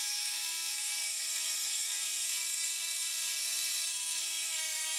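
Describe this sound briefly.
Handheld rotary tool spinning a felt polishing wheel against the inside of a moka pot's lower chamber.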